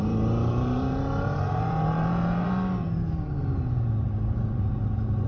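Simulated road-motorcycle engine sound played through a Renault Clio 4's speakers by a Bluetooth engine-sound simulator, with the car's own engine and road noise under it. The pitch rises as the car accelerates, falls about two and a half seconds in as the revs drop at a gear change, then holds steady.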